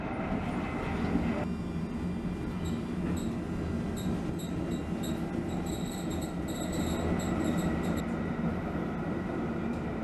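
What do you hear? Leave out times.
Helsinki city tram running, heard from inside the passenger cabin: a steady rumble of the motors and the wheels on the rails.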